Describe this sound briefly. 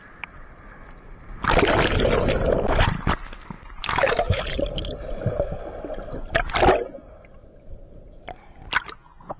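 Shorebreak waves breaking and churning over a camera held underwater.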